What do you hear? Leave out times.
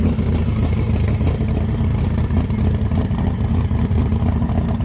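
Supercharged V8 of a 1967 Chevy II SS idling steadily with a deep exhaust rumble.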